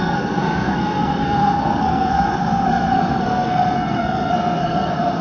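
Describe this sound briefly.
Busan Metro Line 3 train running on elevated track: a steady rumble of wheels on rail, with a motor whine that falls slowly in pitch as the train slows.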